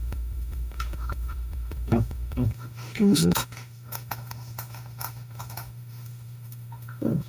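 Light clicks and scrapes of small metal parts and an adjustable wrench as the knobs are pulled off a Telecaster's control plate and the potentiometer nuts are loosened. A low steady hum runs underneath and changes about two and a half seconds in.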